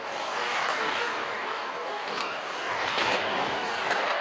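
Ice hockey play: skates scraping and carving the ice, with a few sharp clacks of sticks and puck about a second apart.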